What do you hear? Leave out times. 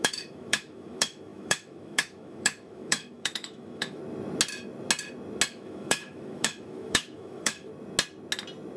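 Hand hammer striking hot steel on an anvil, forging a knife blade.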